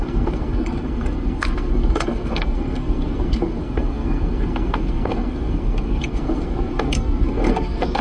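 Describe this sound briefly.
Plastic wiring-harness connectors and loose wires being handled and plugged together behind a car's dashboard: scattered small clicks and rattles over a steady low hum.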